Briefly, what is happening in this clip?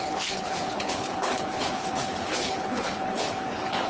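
Wooden rolling pin rolling back and forth over cashew burfi dough on a plastic sheet: steady rubbing, with small scattered crinkles and clicks from the sheet.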